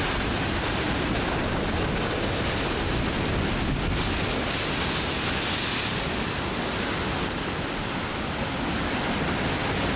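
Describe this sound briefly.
Ocean surf: waves breaking and washing in as a continuous rush of white water, which swells and eases a few times.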